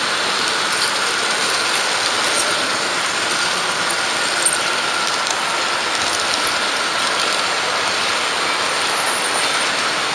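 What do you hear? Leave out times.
H0-scale model train running along its track, heard from the locomotive.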